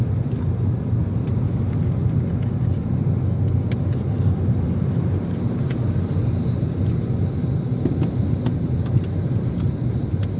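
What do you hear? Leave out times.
Car driving down a mountain road, heard from inside the cabin: a low, steady engine and road rumble under a steady, high-pitched chorus of insects from outside.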